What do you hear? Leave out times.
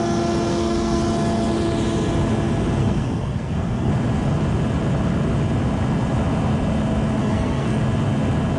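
Zenith 750 Cruzer light aircraft's Viking 130 engine and propeller, heard sped up to double speed.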